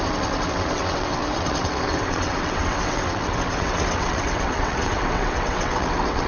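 Two-stroke off-road motorcycle engine running at idle, a steady noise with no revving.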